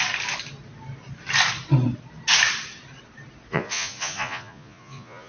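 Conch shells clacking together and a nylon fishing net rustling as hands tug the net off a heap of sea snails, in about four short scraping bursts.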